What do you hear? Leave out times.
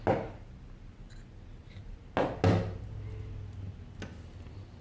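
Sharp clicks and taps of a metal pry tool against the edge and back of a Sony Xperia Z5 smartphone as the back panel is pried open. There are two quick pairs of clicks.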